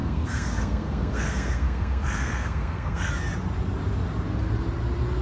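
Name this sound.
bird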